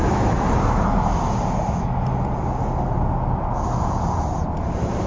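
Steady low engine rumble of motor vehicles, with a high hiss that comes and goes.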